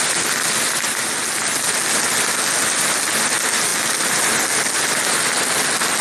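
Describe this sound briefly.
Steady rain falling, a dense even hiss.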